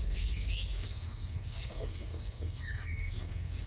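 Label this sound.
insects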